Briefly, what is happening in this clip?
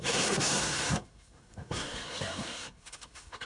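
Cordless drill-driver running in several separate bursts as screws are backed out of a wooden kitchen hood to take it apart.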